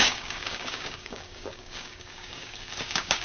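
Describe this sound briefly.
Gift wrapping paper and a clear plastic bag rustling and crinkling as a present is unwrapped by hand, in irregular bursts of crackle.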